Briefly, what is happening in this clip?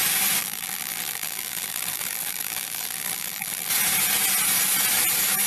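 Sawmill band saw ripping lengthwise through a log on the carriage: a steady, loud hiss of the blade in the wood, with a low hum that comes and goes underneath.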